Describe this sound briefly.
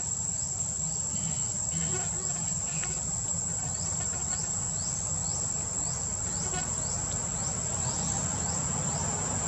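Steady high-pitched drone of forest insects, one unbroken tone, with a few faint short calls.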